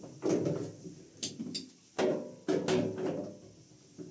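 Sharp metallic knocks and clanks of a tool and parts against the sheet-metal cabinet of a washing machine being taken apart, about six irregular strikes, each with a short ring.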